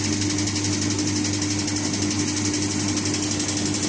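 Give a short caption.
Vaner V-C02 mini cable granulator starting up on its frequency inverters: a steady electric-motor hum and whir with a constant tone and a high hiss, and no break or rise in pitch.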